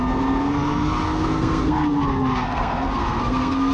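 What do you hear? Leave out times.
Drift car's engine revving hard through a drift run, its pitch climbing and falling with the throttle, with a few brief lifts, over the hiss of tyres sliding and squealing, heard from inside the roll-caged cabin.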